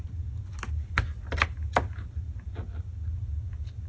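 Several light, irregular clicks and taps from hands handling and pressing a glued paper pocket onto a journal page on a cutting mat, over a steady low hum.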